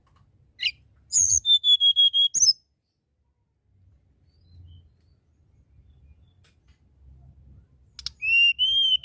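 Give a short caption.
Hill blue flycatcher (tledekan gunung) singing.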